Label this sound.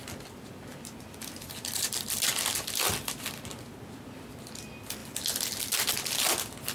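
card packs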